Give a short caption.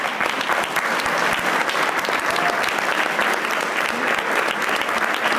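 Audience applause: many hands clapping steadily right after a live saxophone and bass performance ends.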